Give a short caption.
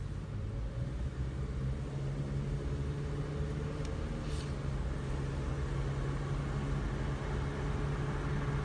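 Toyota car's engine and road noise heard from inside the cabin.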